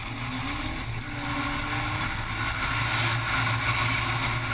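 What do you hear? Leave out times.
Car engine heard from inside the cabin, running hard under load through a corner and down a straight, with tyre and wind noise.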